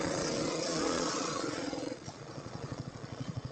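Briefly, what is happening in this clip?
KTM Duke 125's single-cylinder engine running as the bike rides slowly along the street.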